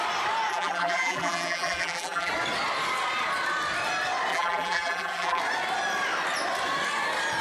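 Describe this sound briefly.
Live high school basketball in a gym: the ball dribbling on the hardwood court, sneakers squeaking, and players and spectators shouting and chattering, all echoing in the large hall.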